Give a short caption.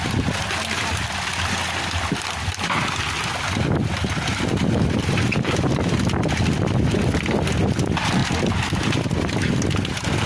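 Wind buffeting the microphone.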